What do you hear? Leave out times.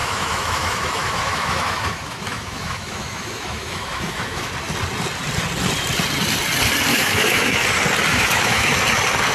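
Battery-powered Plarail toy Shinkansen trains running on plastic track.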